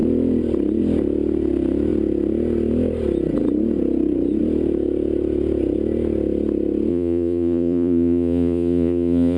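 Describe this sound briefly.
Honda dirt bike engine running steadily under load on a rough, rocky trail climb, its pitch rising and falling with the throttle.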